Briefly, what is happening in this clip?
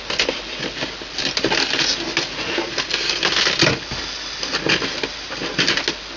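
Cardboard parcel being opened by hand: flaps pulled back and the packing rustled, with irregular scraping, crinkling and sharp knocks of cardboard handled and set down.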